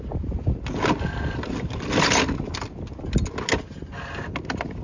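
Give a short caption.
Metal hand tools and boat hardware clinking and knocking as they are handled: an irregular string of sharp clanks and rattles over a low rushing background.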